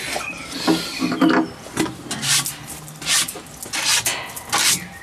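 Wiping and rubbing across a wooden tabletop: a series of short rubbing strokes, about two a second.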